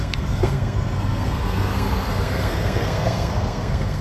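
Steady low engine hum with road traffic noise that swells and fades about halfway through.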